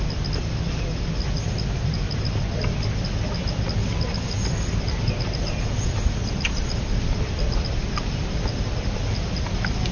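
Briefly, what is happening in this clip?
Insects calling steadily outdoors: a high continuous buzz together with a fast, evenly pulsing chirp, over a constant low rumble.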